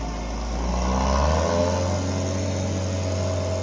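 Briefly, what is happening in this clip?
A vehicle engine running with a steady low hum, its pitch rising and falling as it revs.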